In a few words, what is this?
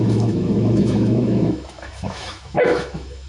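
dog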